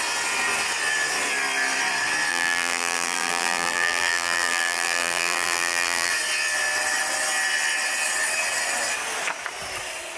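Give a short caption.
WORX track saw running along its guide rail and cutting through plywood.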